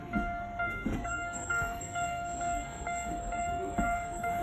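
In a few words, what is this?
level crossing bell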